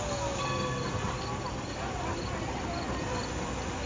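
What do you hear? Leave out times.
Chorus of summer field insects trilling steadily at a high pitch.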